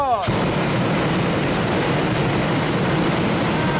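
Hot air balloon's propane burner firing in one long, steady, loud burn that starts abruptly about half a second in.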